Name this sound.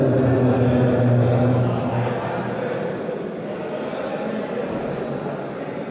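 crowd voices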